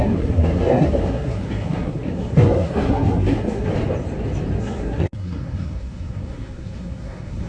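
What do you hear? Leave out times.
Running noise inside a railway passenger coach on the move: a steady low rumble of wheels on track with some clicking over rail joints.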